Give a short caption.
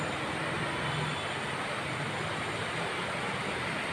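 Steady rain falling, an even hiss.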